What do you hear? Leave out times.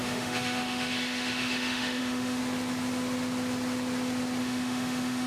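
Belt-driven circular sawmill running, its 56-inch inserted-tooth saw blade giving a steady hum throughout.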